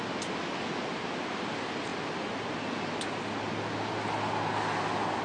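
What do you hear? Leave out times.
Ocean surf breaking and washing up a sandy beach.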